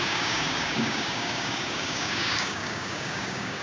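Road traffic noise: a steady roar of passing vehicles that fades slowly.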